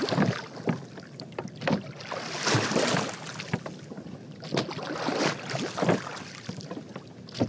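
Rowboat on water: oars splashing and water sloshing in irregular strokes about once a second.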